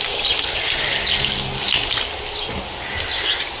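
Water trickling and splashing from a copper discharge pipe on an outside wall as a central heating system is drained of its pressure. A sharp click about two seconds in.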